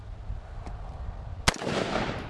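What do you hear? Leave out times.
AR-15 rifle firing about five shots at an uneven pace.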